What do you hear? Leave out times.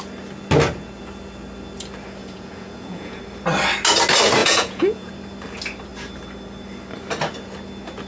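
Dishes and utensils clattering on a kitchen counter.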